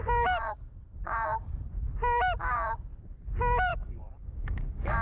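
Canada geese honking: a series of honks, roughly one a second, over a steady low rumble.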